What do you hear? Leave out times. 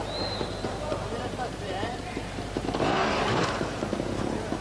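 A two-stroke trials motorcycle engine blipping in short bursts as the bike is ridden over obstacles.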